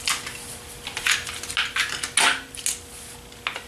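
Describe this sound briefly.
Honda CT70 drum-brake shoes and their return springs clicking and clanking against the metal brake panel as they are worked into place by hand. The clicks are irregular, with a few sharper, louder knocks among them.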